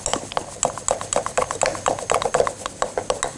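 A metal spoon stirring half-melted white chocolate in a glass measuring jug, knocking and scraping against the glass in rapid, irregular clicks several times a second.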